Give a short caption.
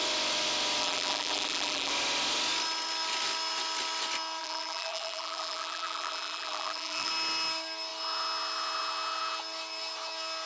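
Ryobi One+ P1813 brushless hammer drill boring into a concrete block with a nearly worn-out masonry bit, running hard under load.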